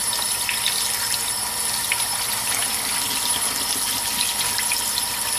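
Kitchen faucet running a steady stream of water onto cottage cheese curds in a cheesecloth-lined colander, with faint light splashes as fingers work the curds.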